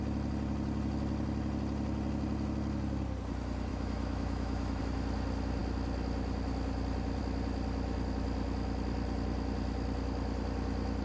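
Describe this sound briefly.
Small fishing boat's engine running under way.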